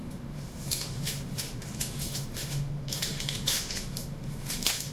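Aluminium foil crinkling in irregular crackles as it is squeezed and wrapped around the wire leg of a sculpture armature.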